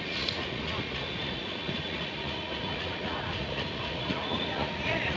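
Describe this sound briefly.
Running noise of the Kerala Express passenger train, its coach wheels moving steadily over the rails, heard loud from an open coach doorway.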